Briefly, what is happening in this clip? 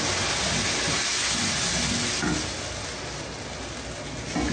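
Cream and gorgonzola sauce sizzling in a hot pan while a wooden spoon stirs it, with a few short scrapes of the spoon against the pan.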